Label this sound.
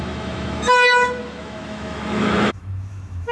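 train horn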